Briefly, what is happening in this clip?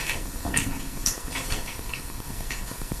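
Hand tools working bolts and parts loose on an ATV's rear axle housing: scattered, irregular metal clicks, taps and clinks.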